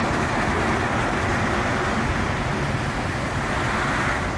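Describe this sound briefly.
Surf breaking along the shore.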